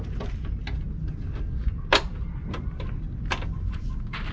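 Plastic grille trim pieces of a truck's front panel clicking and knocking as they are fitted by hand: a scatter of short, sharp clicks, the loudest about two seconds in, over a steady low rumble.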